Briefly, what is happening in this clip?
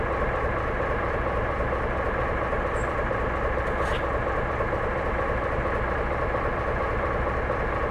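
Steady rumble of a steam train moving slowly.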